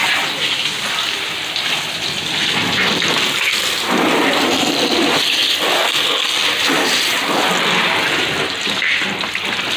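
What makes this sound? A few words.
hose spray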